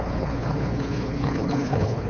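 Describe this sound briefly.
Ice hockey skates scraping and gliding on the ice.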